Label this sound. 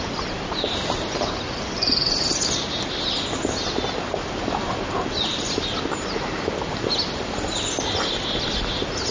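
birds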